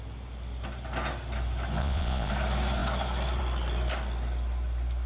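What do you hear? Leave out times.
Komatsu PC200 diesel hydraulic excavator running as its bucket scrapes and knocks on broken asphalt, with sharp clanks scattered through.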